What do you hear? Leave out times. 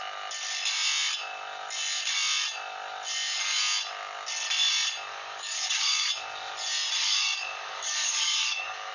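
Electric motor with an abrasive grinding disc on its shaft, sharpening a long sawmill saw blade tooth by tooth.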